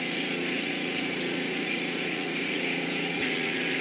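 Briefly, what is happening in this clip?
A steady mechanical hum, like a motor running, with an even hiss over it that holds unchanged throughout.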